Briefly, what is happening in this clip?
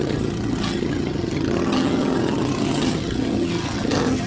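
Dirt bike's engine running under the rider, its pitch rising and falling repeatedly as the throttle is opened and closed, with a few clicks and rattles over the rough trail.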